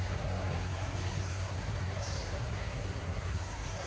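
Outdoor woodland ambience: short high-pitched chirps repeating about once a second over a low steady rumble.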